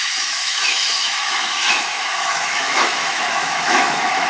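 LNER A4 Pacific steam locomotive 60009 Union of South Africa pulling a train away slowly: a steady hiss of steam, with exhaust beats about once a second.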